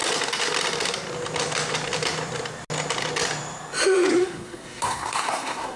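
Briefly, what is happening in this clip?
Rapid typing.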